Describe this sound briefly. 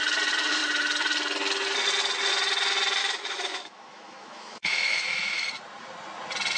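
Hand chisel cutting a wooden knife handle spinning on a lathe: a steady scraping with a faint ringing tone that shifts in pitch.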